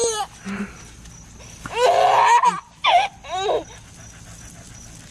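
A toddler's short bursts of laughter mixed with a collie-type dog's excited sounds as it snaps at the spray from a garden hose, in three bursts: at the start, about one and a half seconds in and around two and a half seconds in.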